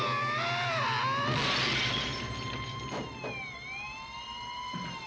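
A man yells as he is thrown, then lands on a car with a crash and breaking windshield glass about one and a half seconds in; after that a police siren wails, slowly rising and falling.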